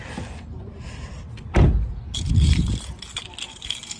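Keys jangling, and about two seconds in a single loud thump of a door slamming shut, followed by a brief low rumble.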